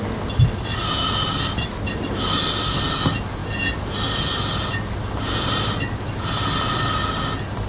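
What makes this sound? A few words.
breathing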